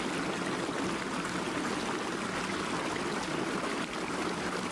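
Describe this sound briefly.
Steady, unchanging running-water sound, loud and even throughout. It is the masking layer of a subliminal affirmation track.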